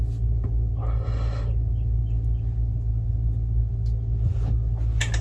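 Steady low electrical hum on a rough microphone, with a soft hiss about a second in and a sharp knock near the end.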